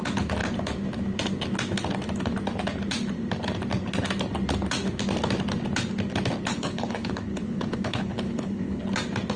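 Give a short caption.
Continuous fast typing on a computer keyboard.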